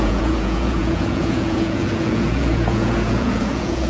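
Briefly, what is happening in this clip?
A motor vehicle's engine running steadily, with a low rumble and a faint steady hum.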